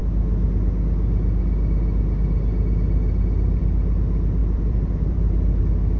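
Steady low rumble aboard a large ship under way, unchanging throughout.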